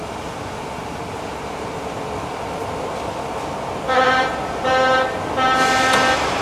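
Metro train standing at the platform with its steady ventilation hum, then three evenly spaced door-closing warning beeps about three and a half seconds in, and the doors start sliding shut right at the end.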